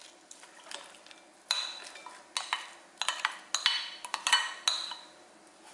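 Glass mixing bowl clinking: a quick series of sharp knocks and clinks with short ringing tones, the loudest in the middle seconds.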